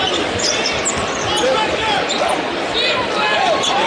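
Basketball being dribbled on a hardwood court, with scattered short sneaker squeaks over arena crowd noise.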